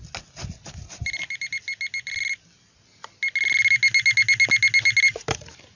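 Handheld metal-detecting pinpointer probing loose soil and beeping in rapid pulses: a short run of beeps, then after a brief pause a longer, much louder run, signalling a buried coin. Scratchy crunching of the soil comes before the first beeps.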